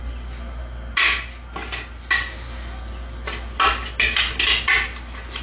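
Stainless steel blender jar knocked against a plastic bowl to shake out ground peanut flour: a loud metallic clank, a second one about a second later, then a quick run of about five knocks near the end.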